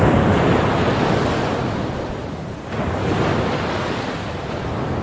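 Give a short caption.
Sea waves breaking and washing on a shore.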